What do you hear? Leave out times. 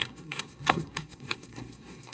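Screwdriver driving a light switch's mounting screw into its wall box: an irregular run of small clicks and scrapes of metal on metal, with a few louder clicks.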